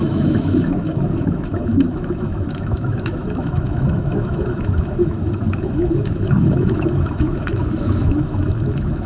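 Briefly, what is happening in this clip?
Underwater ambient noise picked up by a diving camera.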